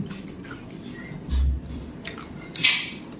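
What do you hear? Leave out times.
Close, wet eating sounds of a person eating rice and curry by hand: chewing, lip and tongue clicks, and the squish of rice pressed on a metal plate.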